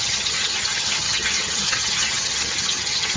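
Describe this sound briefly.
Breaded chicken tenders frying in shallow oil in a cast iron skillet: a steady crackling sizzle.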